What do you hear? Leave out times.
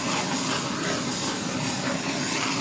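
Handheld butane blowtorch flame hissing steadily as it is passed over wet acrylic pour paint, with no breaks.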